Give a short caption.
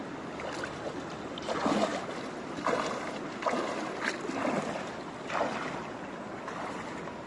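Steady rush of a shallow, rocky creek, with sloshing splashes of legs wading through the water.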